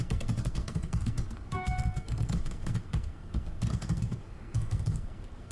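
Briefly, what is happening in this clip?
Typing on a computer keyboard: a fast, continuous run of key clicks with a few short pauses.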